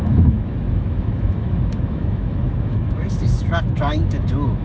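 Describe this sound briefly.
Steady low road and engine rumble inside a car's cabin while driving at highway speed.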